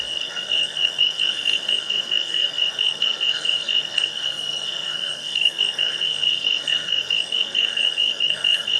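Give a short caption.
Rainforest chorus of calling animals: one steady, high-pitched call pulsing in an even rhythm, dipping briefly a few times.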